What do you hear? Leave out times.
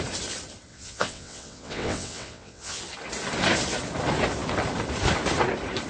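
Small hand trowel digging and scraping through dry, dusty potting soil and dried roots in a plastic pot.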